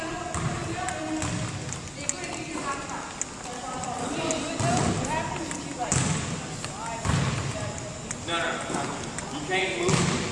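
Background chatter of students in a gym, with a basketball bouncing on the hardwood floor several times at uneven intervals.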